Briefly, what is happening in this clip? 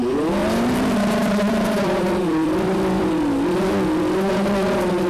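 Small FPV racing quadcopter's motors and propellers whining, recorded by its onboard camera. The pitch rises and falls constantly with the throttle, over a steady lower tone.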